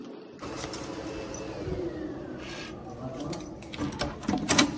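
Handling noise and steps along a carpeted hallway. Near the end come a few sharp clicks and knocks as a keycard door lock is unlocked and its lever handle is pressed to open the room door.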